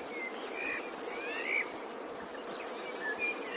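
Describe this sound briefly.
A steady, high, pulsing insect trill.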